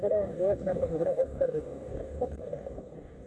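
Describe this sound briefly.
A scooter's engine running steadily as it is ridden, with wind on the microphone. A person's voice comes over it in bursts.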